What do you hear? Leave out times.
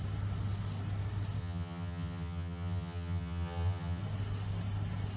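Micro hobby servo running continuously, a steady whir with a low hum and hiss underneath, as the tracker board drives it round in one direction.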